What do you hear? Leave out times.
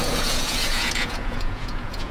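Metal baking tray slid onto the wire rack of a countertop electric oven.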